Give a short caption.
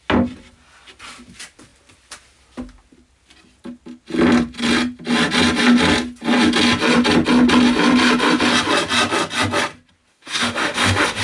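Hand saw cutting a thin white board laid on a wooden stump: two long bouts of quick back-and-forth strokes with a short pause between them. A few separate knocks and handling sounds come before and after the cutting.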